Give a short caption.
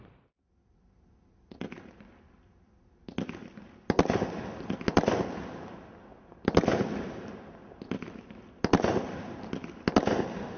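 Grand Slam GS2352GB firework display kit firing.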